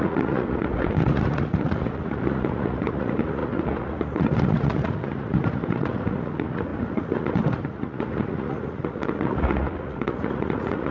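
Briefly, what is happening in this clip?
Large aerial fireworks display: a dense, continuous barrage of shell bursts and crackling, with sharper bangs standing out now and then.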